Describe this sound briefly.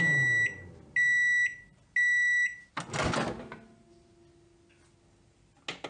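Microwave oven running with a steady hum that winds down in pitch as it stops.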